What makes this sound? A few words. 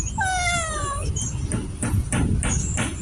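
cat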